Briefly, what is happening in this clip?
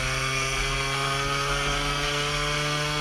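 Go-kart engine at full throttle, its pitch slowly rising as the kart gathers speed down the straights.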